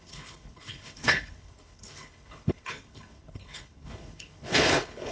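Knives and forks clinking and scraping on plates while food is cut: a few scattered sharp clinks, the loudest about a second in, and a longer scrape about five seconds in.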